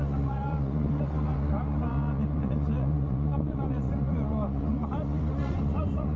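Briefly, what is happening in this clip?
Auto-rickshaw engine running steadily under way, a low drone with road and traffic noise, heard from inside the open cab.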